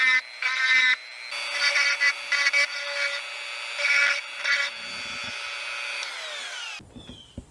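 Dremel rotary tool with a deburring bit grinding the edges of a stainless steel square-hole washer: a high whine in short bursts. About seven seconds in, the tool is switched off and winds down, followed by a few light clicks.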